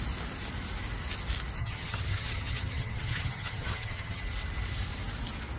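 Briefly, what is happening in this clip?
Axial Capra RC rock crawler crawling over railroad ballast: a steady crackle of small stones crunching and clicking under its tires.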